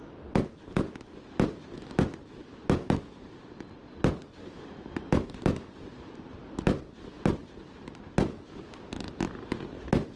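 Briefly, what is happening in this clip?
Fireworks display.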